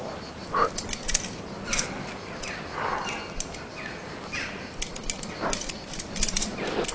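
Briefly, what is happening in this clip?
A rock climber moving up a cliff: scattered short clinks and scrapes of the carabiners and gear on his harness and of hands and shoes on the rock, coming irregularly.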